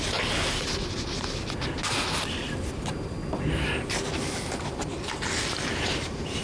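Pages of a paperback book being turned and leafed through near a microphone: faint papery rustles that come and go, with a few light clicks, the sharpest about five seconds in.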